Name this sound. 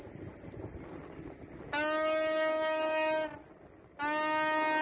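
ship horn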